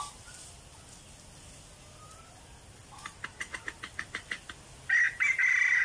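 A rooster crows once, short and high-pitched, starting about five seconds in. Just before the crow comes a quick run of about a dozen short, sharp notes.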